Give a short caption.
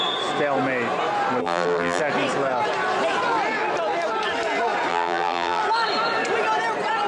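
Wrestling arena crowd, many voices shouting and calling out at once at a steady loud level.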